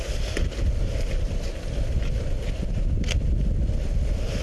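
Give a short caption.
Wind buffeting the microphone: a loud, fluttering low rumble. A few sharp clicks from the camera being handled in gloved hands.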